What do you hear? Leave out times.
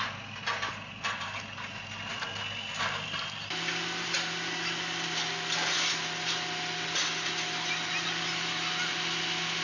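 A run of irregular knocks and clatter.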